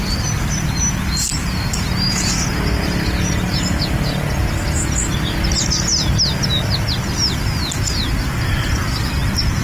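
Small birds chirping throughout in quick, high, falling chirps, busiest a little past halfway, over a steady low background rumble. A couple of faint clicks about one and a half and two and a half seconds in, from tarot cards being handled.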